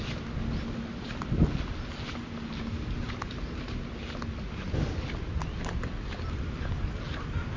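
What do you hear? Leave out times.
Wind buffeting the microphone with a steady low rumble. Faint regular footsteps of someone walking on paving run underneath.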